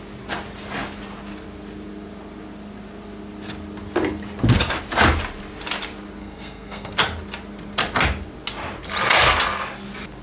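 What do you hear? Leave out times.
Workshop handling sounds: irregular knocks and clicks of plywood boards being set in place and clamped, over a steady low hum.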